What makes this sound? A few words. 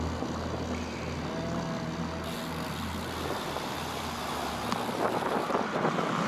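wind noise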